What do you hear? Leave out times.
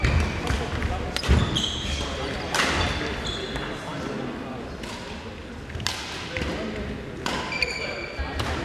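Badminton rallies: rackets sharply hitting a shuttlecock, with short high squeaks of court shoes on a wooden sports-hall floor, all echoing in a large hall. Indistinct voices sound in the background.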